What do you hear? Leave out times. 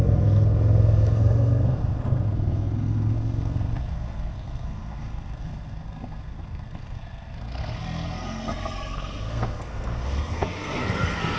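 Maruti Suzuki Vitara Brezza compact SUV's engine working hard as it climbs a steep, loose dirt slope.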